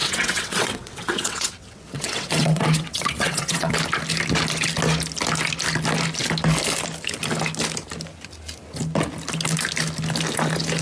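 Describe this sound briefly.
Slime squeezed and kneaded by hand, crackling and popping with trapped air.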